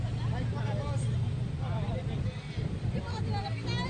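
Steady low rumble of city street traffic, with indistinct voices chatting among the crowd.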